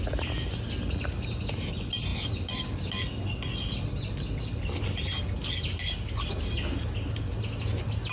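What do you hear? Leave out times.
Metal spoon clinking and scraping against a ceramic plate while eating: scattered sharp clinks over a steady low hum.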